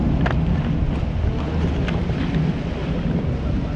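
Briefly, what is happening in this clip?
Wind buffeting the microphone as a steady low rumble.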